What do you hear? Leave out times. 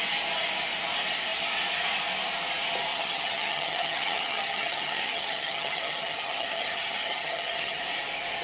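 Steam hissing steadily and loudly from the standing Southern Railway Bulleid Battle of Britain class Pacific 34070 Manston, an even hiss with no beat of the exhaust.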